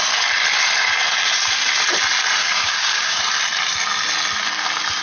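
Club steak searing in clarified butter on a hot griddle plate, a loud steady sizzle that starts as the meat goes down. It cuts off suddenly near the end.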